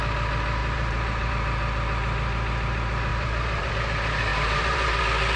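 1999 Ford F-250's 7.3 Power Stroke turbo-diesel V8 idling loudly and steadily after a cold start, the truck having sat about three weeks.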